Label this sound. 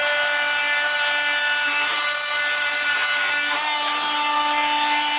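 oscillating multi-tool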